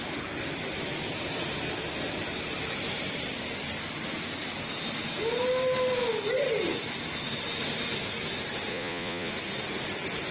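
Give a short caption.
Small model gas-turbine engine of a Burgen turbine RC helicopter running on its first start-up, a steady rushing jet hiss under a strong high-pitched whine.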